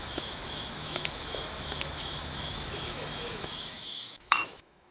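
Night-time crickets chirring steadily in an even pulsing trill, with faint footsteps. Near the end a single sharp hit rings briefly, then the crickets stop and it goes almost silent.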